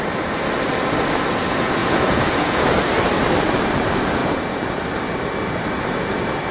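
Electric motor and propeller of a Bixler 2 RC plane humming steadily under a rush of wind, heard through the onboard keychain camera's microphone. The rush swells for a couple of seconds midway, then drops and thins about four and a half seconds in.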